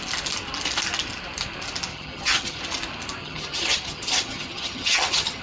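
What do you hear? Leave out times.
A Donruss Optic basketball card pack's shiny wrapper being handled and torn open.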